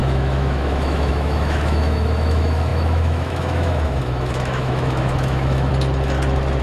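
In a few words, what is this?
bus engine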